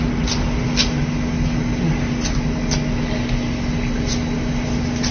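Kitchen scissors snipping spring onion stalks, about seven short crisp snips at an uneven pace, over a steady low hum.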